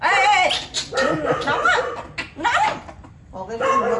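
A baby monkey giving a run of high-pitched cries, several short calls that bend up and down in pitch, with a short pause near the end.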